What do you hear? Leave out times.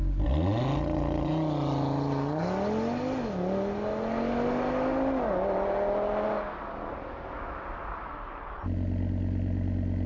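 Audi RS3's turbocharged 2.5-litre five-cylinder engine and exhaust, revved at standstill. It gives a series of quick revs.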